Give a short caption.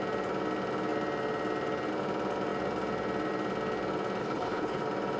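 An 8mm film projector running, its motor and film mechanism making a steady mechanical whirr and hum.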